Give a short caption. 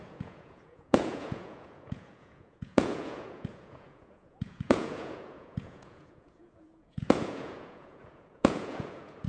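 Aerial firework shells bursting.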